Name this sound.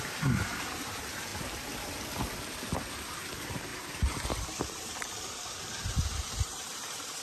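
waterfall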